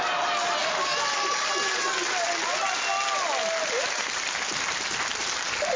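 Studio audience applauding and cheering, with excited whoops and shouts rising and falling over the clapping in the first few seconds.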